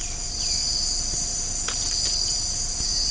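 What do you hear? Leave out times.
Rainforest insect chorus.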